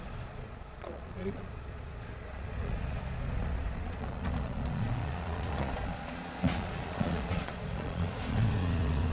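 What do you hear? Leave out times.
Jeep Cherokee (XJ) engine revving up and falling back again and again under load as the 4x4 crawls over a steep, rutted off-road bank, with a few sharp knocks from the vehicle striking the ground.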